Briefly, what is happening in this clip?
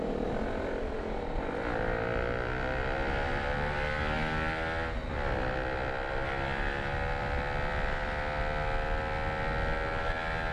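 Honda Sonic 150R's single-cylinder engine accelerating through the gears.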